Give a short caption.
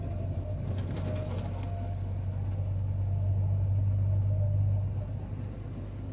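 Motorcycle engine running at a steady cruise, with road and wind noise.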